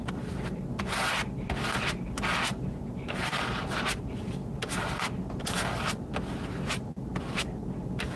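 Plastic Bondo spreader scraping green acrylic paint across paper in a series of short, faint strokes, about one a second, with one sharp tap about five seconds in.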